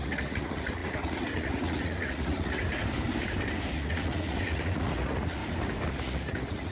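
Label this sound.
freight train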